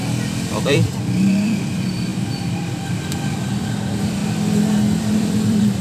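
A steady low motor hum, like an engine running, throughout, with one short spoken word about half a second in.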